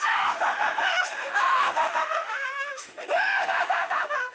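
A witch's shrill, wordless cackling laugh with shrieks, dropping off near the end.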